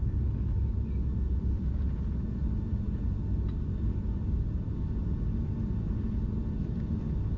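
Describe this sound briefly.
Cabin noise of a passenger jet airliner taxiing: a steady low rumble from the engines at taxi power, with a faint steady whine above it.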